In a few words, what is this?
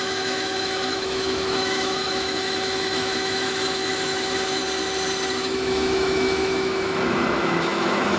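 bandsaw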